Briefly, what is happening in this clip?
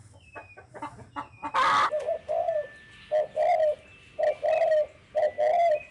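Spotted dove cooing.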